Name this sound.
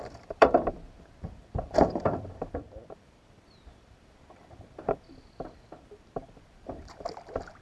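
fish landing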